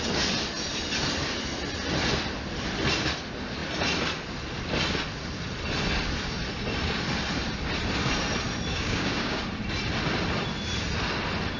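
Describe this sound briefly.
Freight train wagons rolling steadily past at speed: flat wagons carrying tank containers, and open wagons. Continuous wheel-on-rail rumble with repeated clacks as wheels cross the rail joints, and a faint high wheel squeal.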